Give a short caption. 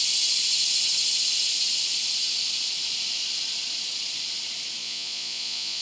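Swamp cicada (Neotibicen tibicen) calling: a continuous harsh, high-pitched buzz.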